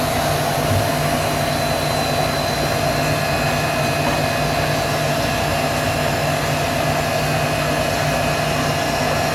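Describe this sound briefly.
Steady machine hum and hiss from a small motor-driven appliance.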